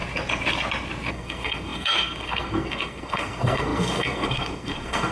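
A metal spoon clinks against a ceramic soup bowl, with one sharp clink about two seconds in and smaller clicks scattered through, over soft chewing.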